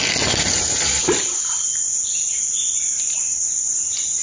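A fishing rod being cast: a noisy whoosh of about a second as the rod swings and the line runs out, ending in a short knock. Under it, a steady high drone of insects in the forest.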